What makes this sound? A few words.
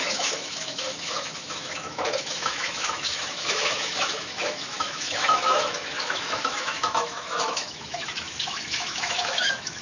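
water tap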